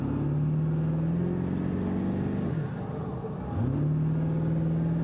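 Straight-piped 7.3 L Powerstroke V8 turbo diesel revved up twice, each rev held and then let off, with the turbocharger's whistle heard inside the truck's cab.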